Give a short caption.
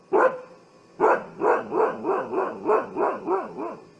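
Siberian husky barking an alarm.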